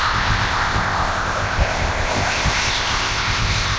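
A steady rushing noise with a low hum underneath, starting and stopping as a block around the shot.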